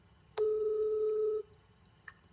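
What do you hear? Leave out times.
Telephone ringback tone from an outgoing call.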